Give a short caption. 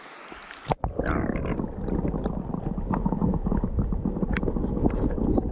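Steady hiss of a shallow, fast-flowing river.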